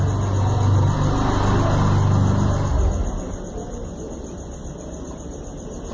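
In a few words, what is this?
dog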